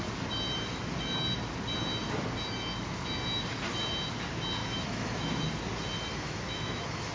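Vehicle reversing alarm beeping steadily, about two beeps a second, over a diesel engine running, as a heavy vehicle is manoeuvred out of mud.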